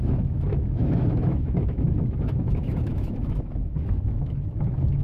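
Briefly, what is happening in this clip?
A pickup truck driving slowly through tall weeds over rough ground, heard from inside the cab: a steady low rumble of engine and tyres, with irregular rustling and slapping as plants brush against the body and windshield.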